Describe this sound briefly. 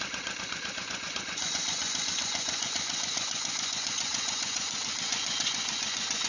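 Old Ruston Hornsby stationary diesel engine running steadily under belt drive, a regular knocking beat of firing strokes.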